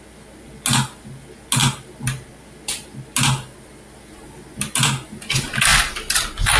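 Computer keyboard and mouse clicking: a few single clicks spaced about half a second to a second apart, then a quick run of typed keystrokes in the last three seconds.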